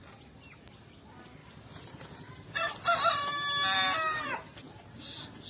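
A rooster crowing once, about two and a half seconds in, lasting just under two seconds.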